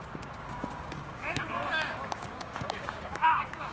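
Players running and kicking a football on artificial turf: many short taps of footfalls and ball strikes, with players' shouts about one and a half seconds in and, loudest, about three and a half seconds in.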